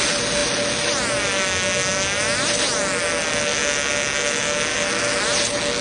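Fiber laser marking machine running while it engraves a steel tumbler: a steady buzzing hum with a hiss over it, taking on a sweeping, swirling sound from about half a second in and again from about two and a half seconds in.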